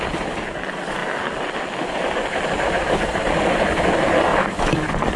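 Fat bike tyres rolling over packed snow trail, a steady noisy rush mixed with wind on the microphone, with one sharp click about four and a half seconds in.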